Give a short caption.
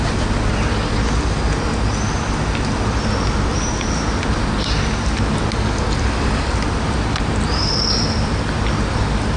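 Outdoor ambience over a steady low hum, with a few short, high bird chirps.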